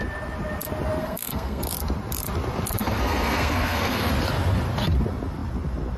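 Fiamma height-adjustable bike rack's lift mechanism being worked, giving about five short high scraping clicks in the first half, then a single sharp knock about four and a half seconds in.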